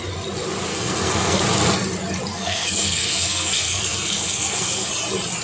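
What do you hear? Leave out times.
Butter and oil sizzling in a hot pan as marinated chicken leg pieces fry.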